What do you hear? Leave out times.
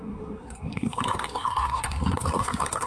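Carbonated grape chuhai poured from an aluminium can into a glass, splashing and fizzing.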